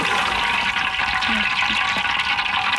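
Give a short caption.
Coconut water poured in a steady stream into a large aluminium pot of duck curry, splashing and gurgling into the liquid.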